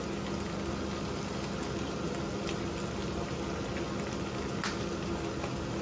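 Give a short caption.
Sardines, onion and tomato sizzling steadily in a nonstick frying pan.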